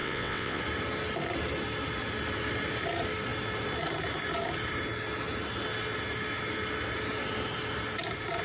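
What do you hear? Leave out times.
Power drill spinning a flexible rotary dryer-vent brush rod inside the vent duct, a steady whir with the rod rattling in the pipe, and a few short knocks as the brush strikes the duct walls.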